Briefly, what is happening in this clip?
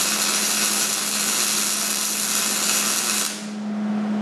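Welding arc laying a stitch weld on a spliced steel truck frame rail.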